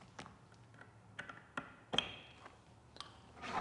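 Small, sparse metallic clicks and taps as 5 mm drill bits are fitted into a removable multi-spindle drilling head, then one loud knock near the end as the head is handled.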